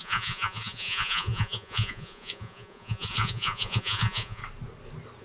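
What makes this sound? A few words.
computer keyboard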